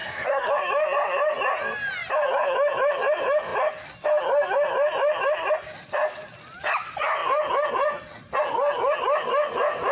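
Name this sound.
dog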